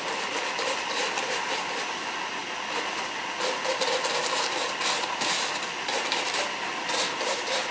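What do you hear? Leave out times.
Paintbrush stroking oil paint onto canvas.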